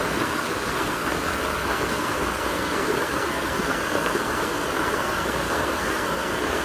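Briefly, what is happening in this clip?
Muddy floodwater, swollen by heavy rain, rushing over a small concrete weir and through the gaps between its pillars.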